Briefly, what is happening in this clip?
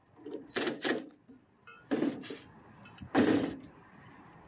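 Cordless drill/driver running in a series of short bursts, driving the mounting screws of a replacement ECM evaporator fan motor into its fan guard, with handling knocks between bursts.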